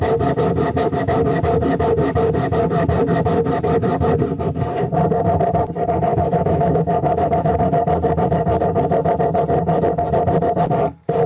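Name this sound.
sanding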